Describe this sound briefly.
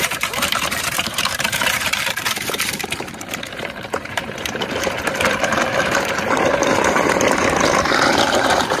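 Hard plastic wheels of a kid's drift trike rolling and skidding over the ground.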